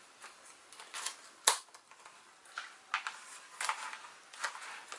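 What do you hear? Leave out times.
Cardstock pages and flaps of a handmade scrapbook album being turned and handled: faint, scattered paper rustles and light taps, with a few sharper clicks.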